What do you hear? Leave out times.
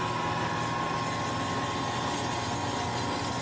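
Cocoa powder grinding mill running steadily with a high whine over a low hum as cocoa cake is fed in and ground.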